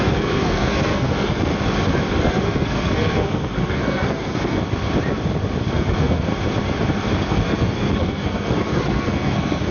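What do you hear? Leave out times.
Motorboat engine running steadily under the rush of its wake and spray, with wind buffeting the microphone.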